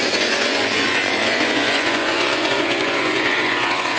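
Several motocross bike engines revving hard together as a pack of riders races up a hill, their overlapping buzzing pitch wavering up and down and climbing higher past the middle.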